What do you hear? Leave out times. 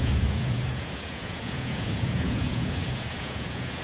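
Steady rain falling.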